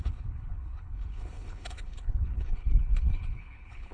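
Uneven low rumble of handling and wind noise on the microphone as a hand moves right up against it, with a faint steady high tone for about a second near the end.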